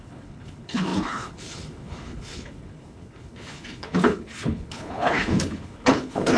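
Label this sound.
human breathing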